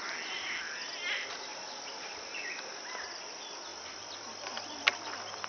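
Steady high-pitched insect chorus with scattered short bird chirps, and one sharp click about five seconds in.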